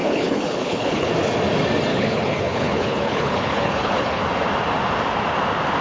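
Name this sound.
electric train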